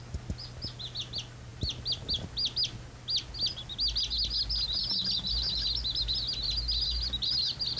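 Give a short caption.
Day-old White Australorp chicks peeping: a fast, overlapping stream of short, high, falling peeps from several chicks at once.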